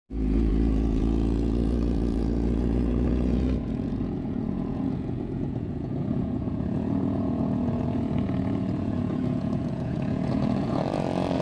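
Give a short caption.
Suzuki GSX-R 750 sport bike's inline-four engine idling close by.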